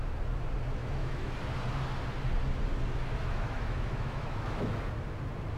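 Car engine idling as a steady low rumble under a hiss that swells and eases a couple of times.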